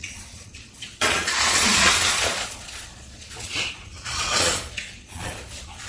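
Eating sounds of people taking rice by hand from steel plates. Two spells of soft hissy noise: one starts sharply about a second in and lasts a second or so, the other comes a little after four seconds in.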